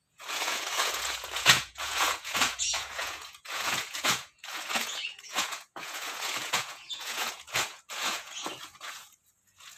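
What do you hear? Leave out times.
Clear plastic packets crinkling and rustling as they are handled.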